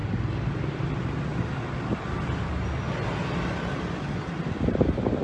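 Steady low rumble of city street traffic with wind buffeting the microphone, and a louder cluster of short bursts near the end.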